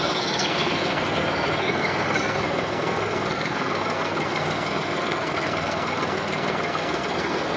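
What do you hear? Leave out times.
Diesel tractor engine running steadily with a fast, even knocking beat. A few brief high chirps sound over it.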